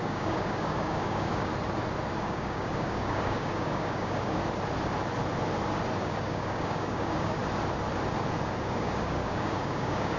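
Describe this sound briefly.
Vertical Francis turbine and generator unit of a hydropower station running: loud, steady machine noise with a deep hum underneath and a few faint steady tones, unchanging throughout.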